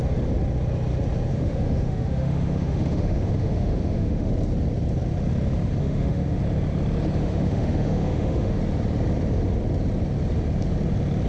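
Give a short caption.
2014 Honda CRF250L's single-cylinder four-stroke engine running at low trail speed.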